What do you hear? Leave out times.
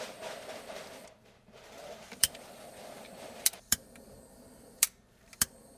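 Small handheld butane torch hissing as its flame shrinks heat-shrink tubing over a nicked power wire, with several sharp clicks scattered through.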